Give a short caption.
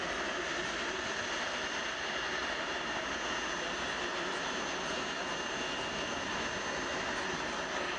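Rolls-Royce Trent 700 jet engines of an Airbus A330-300 running at idle: a steady rushing noise with a high whine held throughout.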